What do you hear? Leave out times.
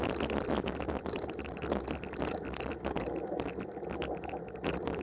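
Mountain bike ridden along a snow-covered forest trail: a continuous rumble from the tyres and bike, with frequent small knocks and rattles as it rolls over bumps.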